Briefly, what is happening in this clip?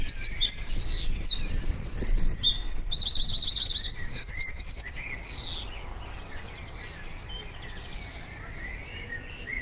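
A chorus of many small songbirds chirping and trilling densely and continuously.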